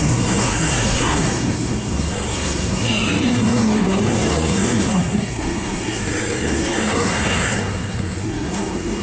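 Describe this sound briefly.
Wet kittens meowing a few times after a bath, short high calls falling in pitch, over a steady low rumble.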